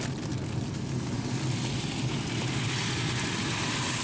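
Steady low hum under an even hiss, growing a little louder over the last couple of seconds, from a smoker left running.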